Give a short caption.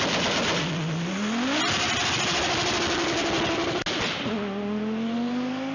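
Several Audi engines in turn revving hard on anti-lag and two-step launch control, the pitch climbing and dropping again and again, with rapid crackling pops and loud bangs from the exhaust.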